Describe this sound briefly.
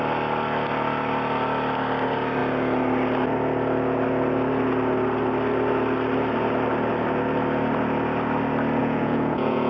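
A boat's engine running steadily under a loud rush of wind and water.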